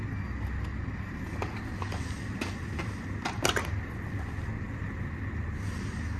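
Steady low hum of room noise with scattered small clicks and taps of handling, the loudest a short clatter a little past the middle.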